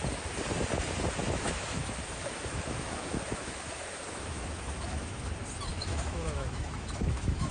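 Outdoor ambience of rushing river water and wind on the microphone, with people's voices in the background and scattered short knocks.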